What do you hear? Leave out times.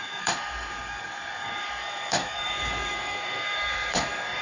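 Handheld IPL hair-removal device flashing against the skin of a leg.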